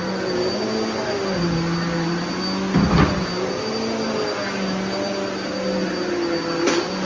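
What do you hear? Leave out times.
Upright vacuum cleaner running on carpet, its motor pitch dipping and rising over and over as it is pushed back and forth, over a steady high whine. A few sharp knocks.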